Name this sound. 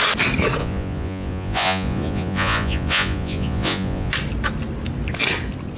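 snail sucking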